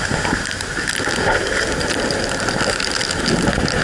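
Skis scraping and shuffling on snow, with many scattered small clicks from the skier's gear and camera being handled.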